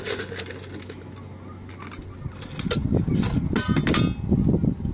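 Metal and glass kitchenware knocking and clinking as it is handled. Quiet at first, then a string of knocks and clinks starts about halfway through.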